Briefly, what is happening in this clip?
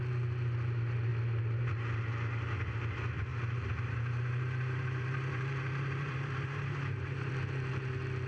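Motorcycle engine running steadily at speed, with wind and road noise.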